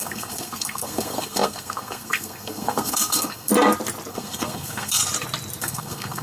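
Moringa drumstick pieces dropped by hand into curry gravy in a kadhai: a run of irregular soft splashes and knocks against the pan, the loudest about three and a half seconds in.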